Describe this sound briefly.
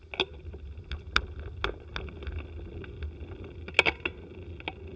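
Road bicycle being ridden, heard through a camera mounted on the bike.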